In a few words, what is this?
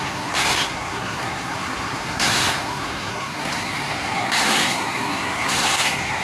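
power tool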